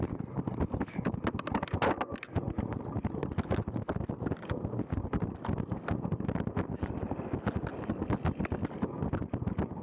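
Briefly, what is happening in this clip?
Wind buffeting the camera microphone, with the dense crackling rattle of a cyclocross bike ridden hard over rough grass and dirt.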